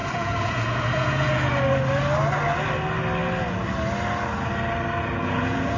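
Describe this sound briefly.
Brushless electric motor of an FT012 RC speed boat whining as it runs across the water, its pitch rising and falling with the throttle.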